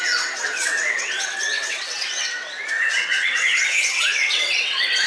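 Several caged white-rumped shamas singing at once: a dense, continuous tangle of loud whistles, trills and rapid chattering phrases. It eases a little around the middle, then builds again.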